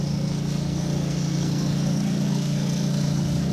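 Passenger launch's engine running steadily, a constant low drone.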